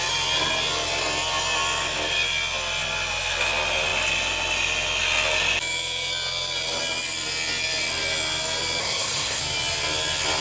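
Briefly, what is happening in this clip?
Angle grinder grinding and cutting steel, its whine wavering in pitch as the disc bites into the metal.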